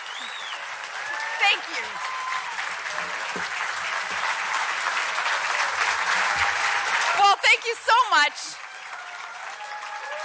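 Audience applauding, building steadily and at its loudest about two-thirds of the way through, then dying away near the end.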